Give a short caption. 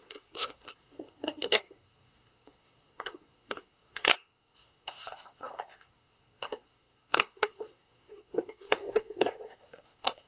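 Plastic ignition-coil cover on a BMW M50B25 engine being worked loose and lifted off by gloved hands: irregular plastic clicks, knocks and short scrapes.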